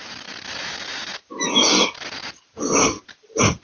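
Three faint, short breathy noises picked up on an open microphone in a quiet pause: one just under two seconds in, one at about three seconds, and a sharper one shortly after.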